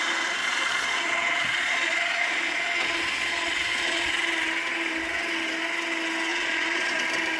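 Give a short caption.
Harbor Freight 12-volt electric truck winches running steadily, their motors and gearing whining as they wind and unwind steel cable to roll the shed along its tracks.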